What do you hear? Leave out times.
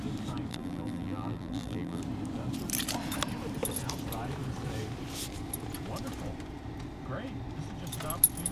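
Steady low rumble of a car cabin with the engine running.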